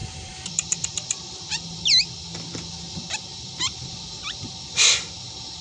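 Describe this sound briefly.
Black drongo giving a varied run of calls.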